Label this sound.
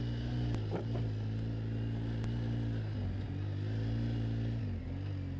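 ATV engine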